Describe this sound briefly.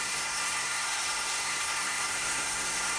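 Milling machine with a rotary head running.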